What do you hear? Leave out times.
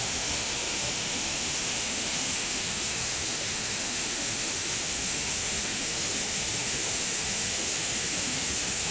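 Waterfall of Mantayupan Falls pouring down the cliff into its pool.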